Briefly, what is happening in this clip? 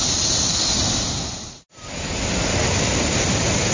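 Heavy ocean surf breaking on rocks and a beach: a steady, continuous rushing of water.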